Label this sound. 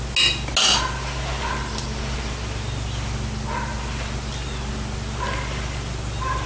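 glassware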